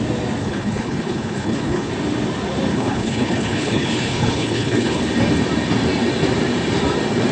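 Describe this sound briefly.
Passenger coaches of a departing express train rolling past along the platform, a continuous rumble of wheels on rails. It grows steadily louder as the train picks up speed.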